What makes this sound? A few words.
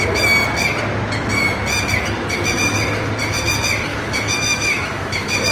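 bird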